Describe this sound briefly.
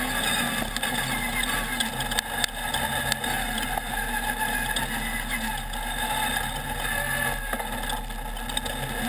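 Off-road race buggy engine running hard at speed, heard from on board the car, its revs rising and falling under a steady rush of wind and track noise.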